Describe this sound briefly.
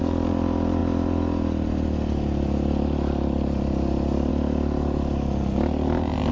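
Single-cylinder sport ATV engine, its pitch rising and falling as the throttle is worked, with a few knocks.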